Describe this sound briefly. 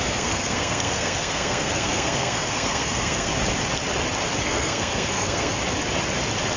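Steady rain falling onto wet ground and running rainwater, a constant even hiss.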